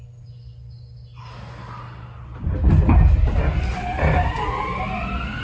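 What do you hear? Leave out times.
Electric commuter train pulling away, heard from inside the car.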